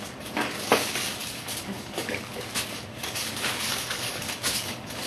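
Scattered clinks, scrapes and rustles of metal tongs and aluminium foil trays as food is served out.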